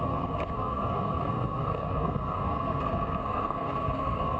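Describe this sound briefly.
Steady rush of wind and road noise on a bicycle-mounted camera during a fast descent.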